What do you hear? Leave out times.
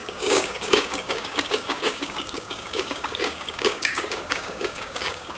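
Two people slurping Shin Ramyun instant noodles.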